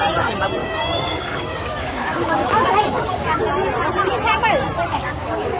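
A crowd of people talking at once: overlapping chatter from many voices.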